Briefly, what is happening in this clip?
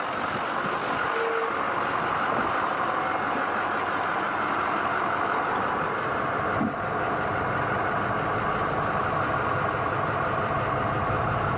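International DT466 diesel engine idling steadily.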